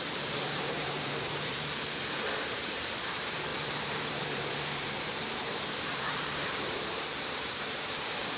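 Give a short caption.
High-pressure water spray from a car-wash pressure-washer gun, a steady loud hiss as the jet is played over a car's body.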